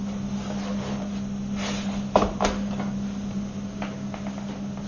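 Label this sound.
dough handling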